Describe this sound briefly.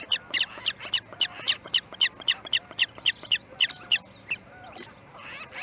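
Osprey alarm calling.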